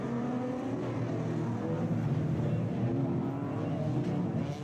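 Engines of several banger racing cars running and revving together, loud and continuous, their pitches wavering and overlapping.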